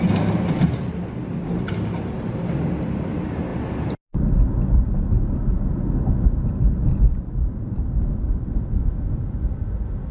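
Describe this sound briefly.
Street traffic noise.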